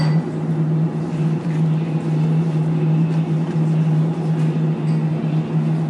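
A steady low electric machine hum fills the kitchen without change, with a light metallic click of the knife against the eel and board just after the start and another faint click about five seconds in.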